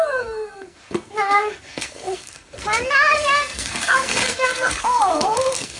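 Young children's high-pitched voices, a string of short exclamations and calls with the pitch sweeping up and down. Around the middle there is a rustle of wrapping paper.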